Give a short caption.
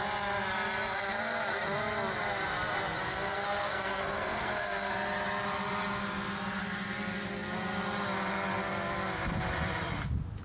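Quadcopter drone's electric motors and propellers buzzing in flight, the pitch wavering up and down as the throttle changes.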